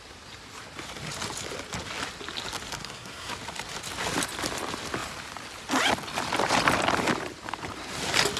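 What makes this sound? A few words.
fishing net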